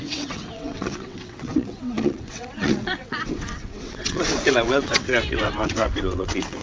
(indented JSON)
{
  "title": "Angostura-San Sebastián, Magdalena, Colombia - Paso del caño",
  "date": "2022-04-29 10:38:00",
  "description": "Una chalupa empujada a remo conecta el corregimiento de El Horno con el de Angostura. El capitán trabaja todos los días de 5AM a 7PM.",
  "latitude": "9.30",
  "longitude": "-74.40",
  "altitude": "19",
  "timezone": "America/Bogota"
}